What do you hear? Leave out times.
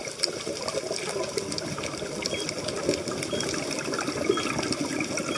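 Scuba diver breathing through a regulator underwater.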